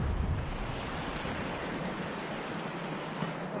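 Steady hiss of wind and water on a sailboat under way under spinnaker, with wind buffeting the microphone; the low rumble of the buffeting eases after about a second.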